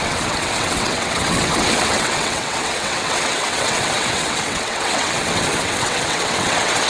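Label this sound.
floodwater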